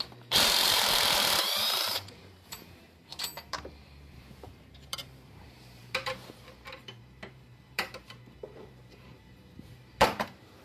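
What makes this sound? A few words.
power tool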